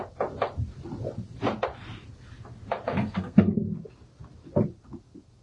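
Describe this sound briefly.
Sharp clicks and knocks in a small wooden enclosure where a great horned owlet is being fed with forceps.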